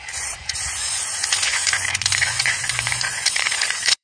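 Aerosol spray-paint can spraying through a stencil in a steady hiss, with small crackles through it and a short break about half a second in.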